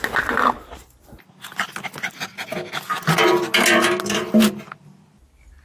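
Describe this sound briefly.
A dog panting close to the microphone in short, uneven breaths.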